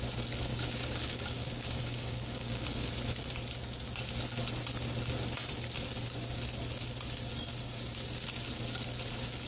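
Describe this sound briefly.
Bacon wrapped around a grilled cheese sandwich sizzling and crackling in hot bacon grease in a frying pan, with scattered small pops over a steady low hum.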